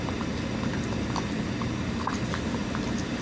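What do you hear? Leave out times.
A tabby-and-white cat eating wet food from a clear plastic bowl: irregular small wet clicks and smacks of lapping and chewing.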